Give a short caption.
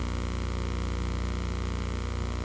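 Steady electrical hum with a ladder of overtones under an even hiss, the background noise of a transfer of silent home-movie film, with no other sound.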